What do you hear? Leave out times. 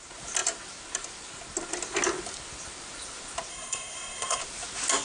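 Soft hiss with a scattered series of sharp clicks and ticks.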